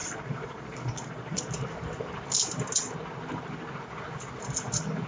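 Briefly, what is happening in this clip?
Scattered handling sounds: short crinkles and rustles of aluminium foil, with a few light taps and clicks from a plastic glue bottle.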